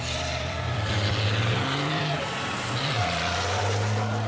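Racing trucks' diesel engines revving hard during a burnout and powerslide show. The engine note holds steady, then swings up and down a few times about two to three seconds in, over a steady rushing hiss.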